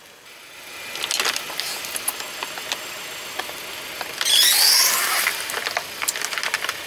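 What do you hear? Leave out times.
A car tyre rolling over and crushing things on asphalt.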